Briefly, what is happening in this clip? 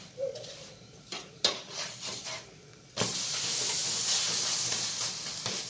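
Butter sizzling on a hot tawa under a frying aloo paratha, with a spatula scraping and tapping the pan.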